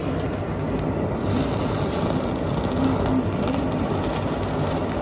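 Handheld kitchen blowtorch running with a steady hissing flame, searing the outside of a block of roast beef.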